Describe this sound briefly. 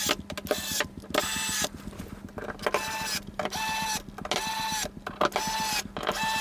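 Electric screwdriver driving fan screws into a radiator in a string of short runs.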